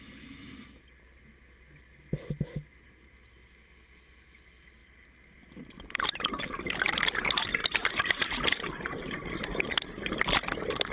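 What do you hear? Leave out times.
Scuba regulator breathing underwater.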